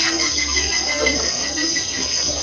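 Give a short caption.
Outdoor ambience of a steady high-pitched insect drone, with scattered bird chirps and hens squawking now and then.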